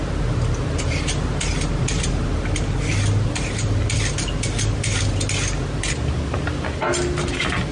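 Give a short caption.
A hand-held vegetable peeler scraping along celery, carrot and potato over a wooden cutting board, in a run of short irregular strokes.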